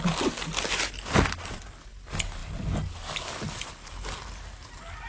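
Brown paper bag rustling and crinkling as it is pulled open and handled, with irregular crackles.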